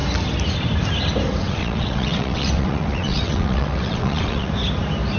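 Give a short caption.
A flock of Javan mynas calling, with many short, scattered chirps over a steady low background rumble.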